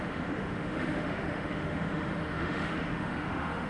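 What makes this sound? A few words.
freight train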